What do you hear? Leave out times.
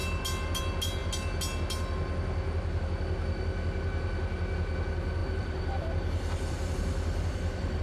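A diesel locomotive's engine runs with a steady low rumble as it creeps up to a grade crossing.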